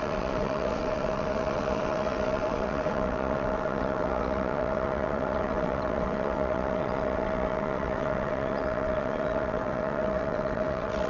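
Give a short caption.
A steady drone: one constant mid-pitched hum over a broad even rushing noise, not changing at all.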